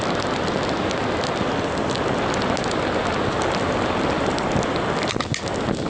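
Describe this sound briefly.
Flames burning on toy model cars.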